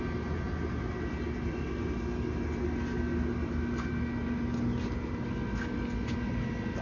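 Pellet smoker's combustion fan running with a steady hum and rush of air while the freshly lit smoker heats up.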